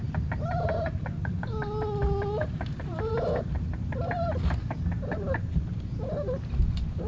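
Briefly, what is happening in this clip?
A stranded puppy whimpering and crying in short, high, sliding whines over a low steady rumble.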